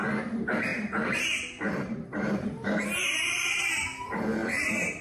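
Young piglet squealing repeatedly in distress while held on its back and castrated with a scalpel, with one long, loud squeal around the middle.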